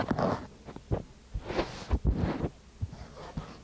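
Fingers tapping and pressing on kinetic sand packed into a wooden box: irregular soft, low thumps with a short crumbly rustle of sand, the loudest thump a little past halfway.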